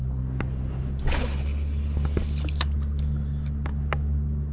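A steady low mechanical hum, like an engine running, with a few sharp clicks and a short hiss with a falling high tone about one and a half seconds in.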